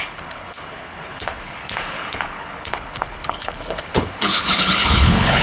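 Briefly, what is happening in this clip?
Scattered light clicks.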